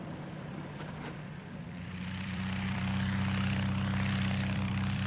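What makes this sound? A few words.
airplane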